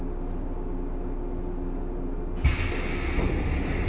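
Stationary JR 115 series 1000-subseries electric train humming steadily, then about two and a half seconds in its doors close with a sudden thud and a long hiss of released air from the pneumatic door engines.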